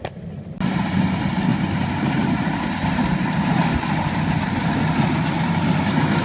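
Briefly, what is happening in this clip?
Rice combine harvester running.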